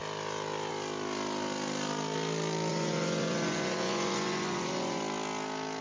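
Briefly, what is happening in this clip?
Engine and propeller of a quarter-scale SE5a model biplane flying past.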